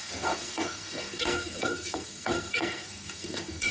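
Metal spatula scraping and knocking against a metal pot while stirring a ground onion-coconut masala paste frying in oil, about two strokes a second, some with a brief ring of the pot, over a soft sizzle.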